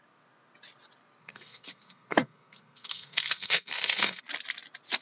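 Wrapper of a trading-card pack being torn open and crinkled by hand, a dense crackling in the second half after lighter handling rustles and a single sharp click about two seconds in.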